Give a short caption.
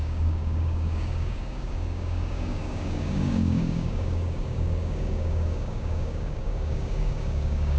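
Truck engine heard from inside the cab while driving, a deep steady drone with road noise.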